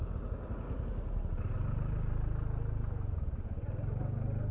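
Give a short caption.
A motorcycle running along the road: a steady low engine and road rumble that eases off briefly a couple of times.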